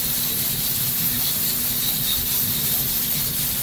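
Water steadily sizzling and hissing in a hot karahi of frying chicken keema just after water is added, with a faint steady low hum underneath.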